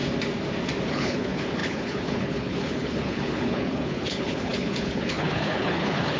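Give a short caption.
A concrete mixer's engine running steadily, with short scrapes and taps of wet concrete being shoveled and troweled out of a wheelbarrow into a floor trench.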